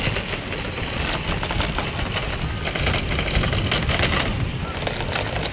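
Outdoor wind buffeting the microphone: an uneven low rumble under a steady rough hiss with fine crackle.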